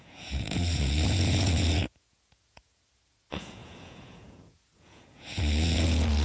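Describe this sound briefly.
A person snoring extremely loudly in sleep.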